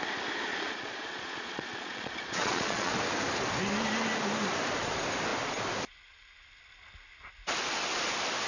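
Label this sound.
waterfall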